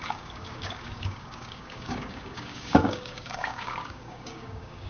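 Hot water poured from a kettle into a stainless steel bowl of raw chicken pieces, a steady splashing as the chicken is rinsed clean, with one sharp knock about three seconds in.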